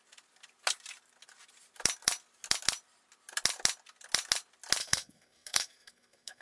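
Air-powered pneumatic nailer firing nails into pallet-wood boards: a quick run of sharp snapping shots, often in pairs, coming faster near the end.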